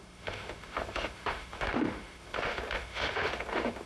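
A string of short, irregular knocks and rustles as things are handled at a desk: papers, an envelope and desk items being moved about.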